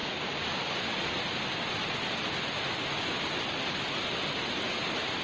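Steady rush of a tall waterfall's falling water, an even hiss that does not change.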